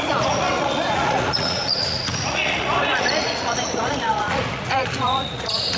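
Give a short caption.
Basketball game on a wooden court in a large indoor hall: the ball bouncing as it is dribbled and passed, players' running feet and shouted calls, all echoing in the hall.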